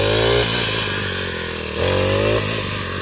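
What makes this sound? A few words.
brush cutter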